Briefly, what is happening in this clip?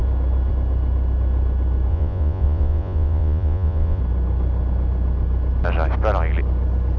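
Robin DR400 light aircraft's piston engine running at low taxiing power, a steady drone heard from inside the cockpit.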